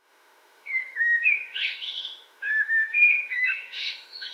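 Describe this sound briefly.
Common blackbird (Turdus merula) singing: three fluty, warbled phrases, each starting on lower whistled notes and ending in higher, thinner notes.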